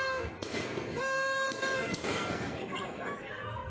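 Fireworks going off overhead in sharp bangs, over the voices of a large outdoor crowd. A steady high note is held twice, about a second each time: once just at the start and again about a second in.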